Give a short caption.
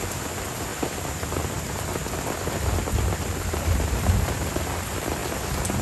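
Steady tropical rain falling on forest foliage and a wet dirt track.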